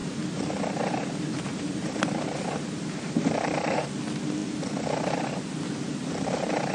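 A domestic cat purring quietly, swelling and easing about once a second as it breathes in and out.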